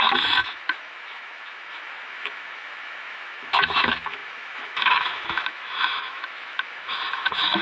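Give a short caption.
Close handling noise of hands working fishing tackle and a small caught fish: bursts of rustling and scraping, on and off, with a few sharp clicks.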